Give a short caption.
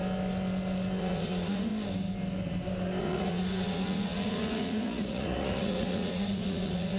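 Ferrari 458 Challenge's V8 engine from inside the cockpit, running hard at high revs. Its note mostly holds steady with short steps.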